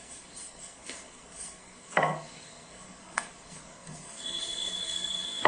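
Wooden rolling pin on a stone countertop: soft rolling and small clicks, with two loud wooden knocks as the pin strikes the counter, one a little past one and a half seconds in and one near the end.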